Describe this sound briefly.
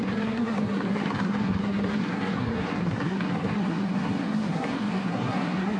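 Tractor PTO-driven 24-inch stump grinder running under load, its carbide-toothed cutter wheel grinding into a pine stump over the steady drone of the tractor engine.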